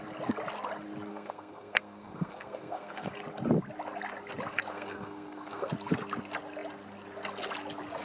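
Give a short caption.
Water splashing and lapping irregularly against a sailing canoe's hull as it moves through choppy water, with wind buffeting the microphone.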